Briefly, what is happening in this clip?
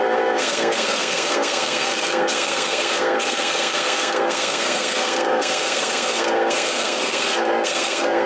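Pneumatic impact gun hammering in short bursts on seized, salt-corroded cylinder-head bolts of a Rotax 587 two-stroke engine.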